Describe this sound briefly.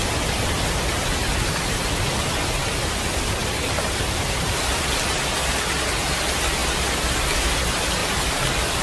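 Tall waterfall plunging into its plunge pool: a steady, unbroken rush of falling water.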